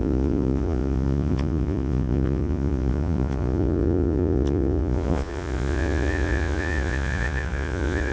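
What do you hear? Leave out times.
Royal Enfield Interceptor 650 parallel-twin engine accelerating hard at full throttle. Its pitch climbs and dips at each gear change, with wind rushing over the camera microphone.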